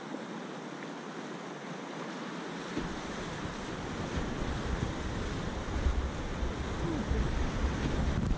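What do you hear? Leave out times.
Whitewater rapids rushing loudly and steadily around a kayak, heard close up from a camera on the boat.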